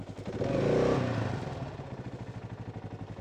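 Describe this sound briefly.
Kawasaki KLR650's single-cylinder engine running just after being started.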